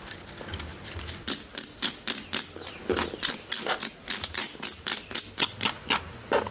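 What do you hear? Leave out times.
Metal spoon scraping the scaly hide of a small crocodile to take off its dark outer skin.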